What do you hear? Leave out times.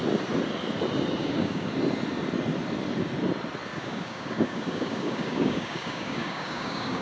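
Airbus A380 climbing away after takeoff: a steady rumble from its four Engine Alliance GP7200 turbofans at climb power.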